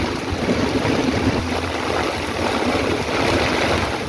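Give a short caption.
Heavy rain and strong wind in a storm, a loud, steady rushing noise with wind buffeting the microphone.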